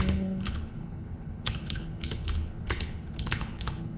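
Computer keyboard typing: keys clicking in irregular short runs, with a pause of about a second near the start.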